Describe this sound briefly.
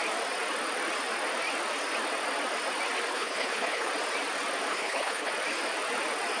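Steady rush of flowing river water, an even hiss with no breaks or changes, with a thin steady high tone above it.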